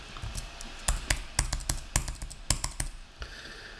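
Typing on a computer keyboard: a quick, irregular run of key clicks while a form is filled in, stopping a little before the end.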